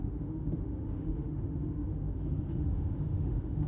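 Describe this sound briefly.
Car driving on city roads, heard from inside the cabin.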